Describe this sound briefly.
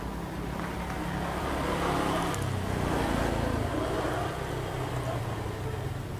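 Road traffic.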